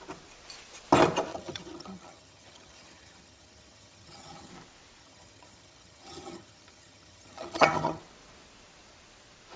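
Short scrapes and rubs of handling on a cedar split rail, about six separate strokes at uneven intervals, with two louder scrapes about a second in and again about three-quarters of the way through.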